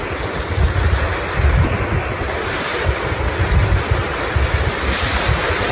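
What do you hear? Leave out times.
Small surf breaking and washing up on a sandy beach in repeated swells, with wind buffeting the microphone in low, gusty rumbles.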